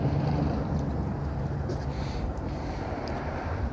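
Low, steady rumble of a car engine running, with a low hum that is a little louder in the first second or two.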